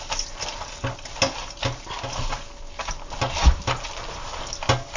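Hand scrubbing and squeezing gamtae seaweed with coarse salt in a stainless-steel bowl of water: irregular wet squelching and sloshing as the mud is rubbed out, with one louder thump about two-thirds of the way in.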